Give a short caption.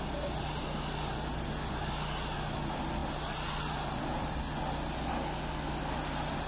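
Pressure washer running steadily: a constant motor-and-pump drone under the hiss of the high-pressure spray striking a truck's metal body.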